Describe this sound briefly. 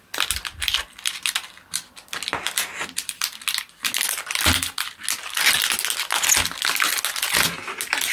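A cardboard snack box being torn open and handled.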